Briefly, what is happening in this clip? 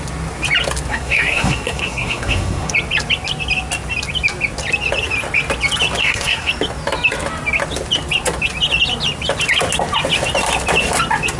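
Young chickens peeping and clucking steadily as they feed, with many small sharp clicks of beaks pecking at the feeder and the wooden floor.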